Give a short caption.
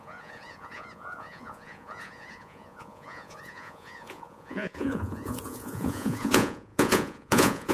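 A large flock of snow geese calling overhead, a steady din of many overlapping high yelps.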